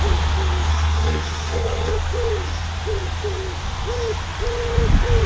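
A pigeon cooing in the background: a run of soft, low coos, some short and some drawn out, repeating in a phrase every few seconds.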